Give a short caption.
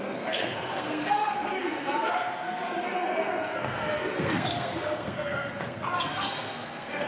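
Live basketball game sound in a large gym: players and spectators shouting and talking, echoing in the hall, with a few sharp knocks of the ball bouncing on the hardwood court.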